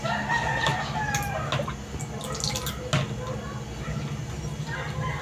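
A rooster crowing faintly twice, about half a second in and again near the end, over near silence. A couple of light clicks, like a spoon against a bowl, fall between the two crows.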